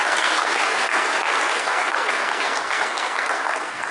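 Audience applauding: dense, steady clapping from a large room of people, tapering off near the end.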